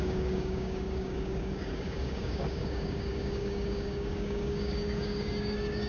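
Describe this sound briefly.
Car at speed on an oval race track, heard from inside the car: a steady, loud mix of engine, wind and tyre noise.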